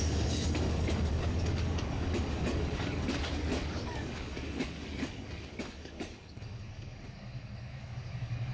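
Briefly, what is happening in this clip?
M5c diesel locomotive hauling a mixed train out of a tunnel and past.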